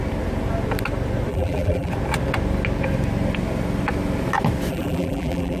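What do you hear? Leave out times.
Irregular sharp clicks and scrapes of a screwdriver working at a screw in the plastic steering-column trim, over a steady low hum.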